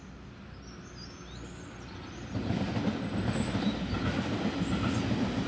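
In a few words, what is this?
train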